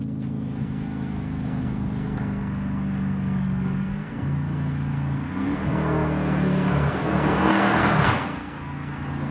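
The 5.7-litre HEMI V8 of a 2016 Dodge Challenger R/T heard from the cabin while slowing and downshifting, its exhaust note changing pitch several times. About seven seconds in comes a loud rush of noise lasting about a second.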